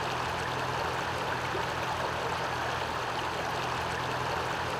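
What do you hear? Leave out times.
Fast-flowing river water rushing in a steady, even wash, with a faint steady low hum underneath.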